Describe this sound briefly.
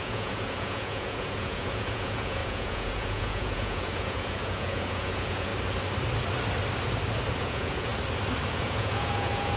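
Rain falling steadily on wet pavement and puddles.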